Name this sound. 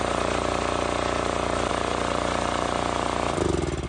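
generator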